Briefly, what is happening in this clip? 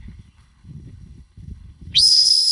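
Shepherd's whistle commands to a working sheepdog: two pairs of short rising peeps.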